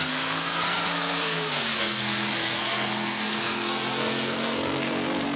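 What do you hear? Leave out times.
A drag boat's racing engine running at high revs.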